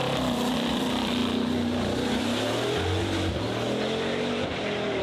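Bugatti Bolide's 8.0-litre quad-turbo W16 engine accelerating hard away from a standstill, revs climbing, dropping at a gear change and climbing again, then easing slightly as the car pulls away near the end.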